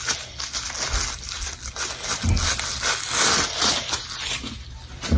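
Bubble-wrap packaging crinkling and rustling faintly as a plastic part is pulled out of it, with a few sharper crackles a little past halfway.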